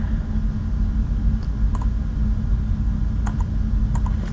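About half a dozen faint, scattered clicks from a computer keyboard and mouse over a low steady hum.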